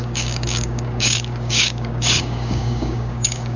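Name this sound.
ratchet wrench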